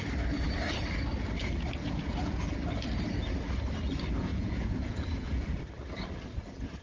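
Freight train of covered goods wagons rolling past, a steady low rumble with a few short high wheel clicks and squeaks. It grows quieter near the end as the brake van at the rear of the train goes by.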